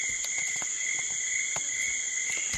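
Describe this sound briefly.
Tropical rainforest animal chorus.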